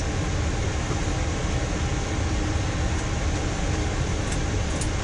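Steady rush of the Boeing 737-800 cockpit's air conditioning and cooling fans, with a constant low hum and rumble, while the aircraft sits at the gate before engine start. A few faint clicks come near the middle.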